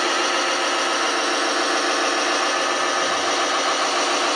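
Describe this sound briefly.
Simulated diesel engine sound from an RC model Liebherr mobile crane's sound module, played through a small speaker, running steadily as the model drives.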